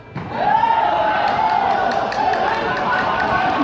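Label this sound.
volleyball hit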